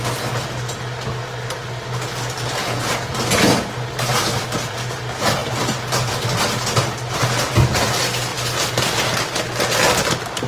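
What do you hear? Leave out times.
Shredded cabbage and vegetables cooking in a large stainless steel pot: sizzling, with the scrape and knock of a wooden spatula stirring them.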